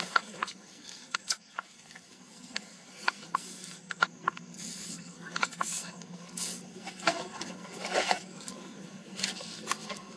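Camera shutters clicking irregularly, single shots and quick runs of shots, over a low steady hum.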